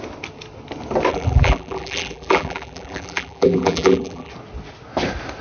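Clicks, knocks and a low thump of hard plastic being handled as the charging cord is plugged in and the Tineco Floor One S5 Combo wet-dry vacuum is seated in its charging dock. There is a short tone about three and a half seconds in.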